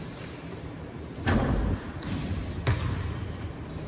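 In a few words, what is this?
basketball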